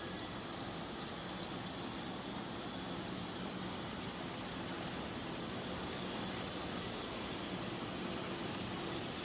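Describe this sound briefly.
Aluminium foil printing machine running: a steady mechanical noise with two constant high-pitched whines over it.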